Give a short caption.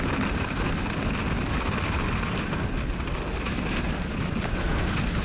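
Steady rush of wind on the microphone mixed with bicycle tyres rolling over snow while riding.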